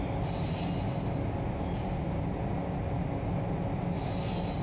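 Steady low drone of shop background noise, with two short, faint metallic jingles as small steel clamp parts are handled, about half a second in and about four seconds in.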